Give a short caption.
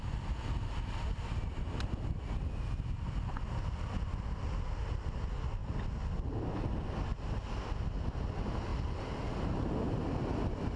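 Steady rush of wind on the microphone over the rumble of longboard wheels rolling on asphalt at speed.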